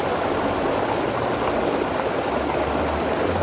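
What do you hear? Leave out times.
A shallow stream of water rushing and splashing over rocks, a steady, unbroken sound.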